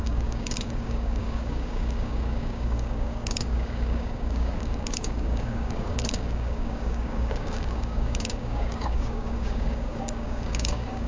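Scattered sharp computer mouse clicks, about nine or ten over the stretch, every second or two, over a steady low hum.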